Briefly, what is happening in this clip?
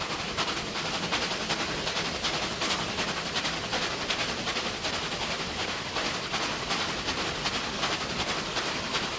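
NSW 38 class Pacific steam locomotives working under steam, heard close up from the cab: a fast, even run of sharp exhaust beats mixed with running noise.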